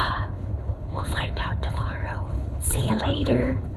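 A woman's quick, sharp gasp, followed by a few seconds of soft whispering.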